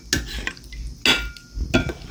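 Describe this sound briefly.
Kitchen food-prep handling: scattered light clinks and knocks of a bowl and a foil-lined cookie sheet as chicken breasts are coated in dry rub and laid on the pan.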